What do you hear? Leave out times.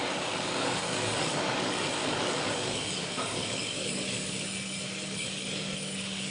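Angle grinder grinding on a steel square tube.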